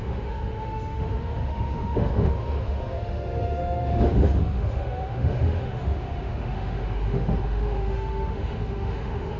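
Inside a moving BART Legacy Fleet rapid-transit car: a steady low rumble of steel wheels on rail, under a thin motor whine that slowly rises in pitch. A few knocks from the track come through along the way.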